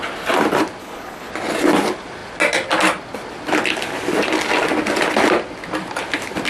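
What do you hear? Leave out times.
A cardboard shipping box being opened by hand: cardboard and packing rustling and crinkling, with tearing and a few sharp knocks.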